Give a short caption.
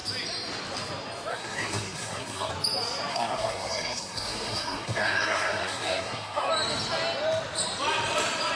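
Indoor basketball game in a large, echoing gym: a basketball bouncing on the wooden court, with players and spectators calling out indistinctly.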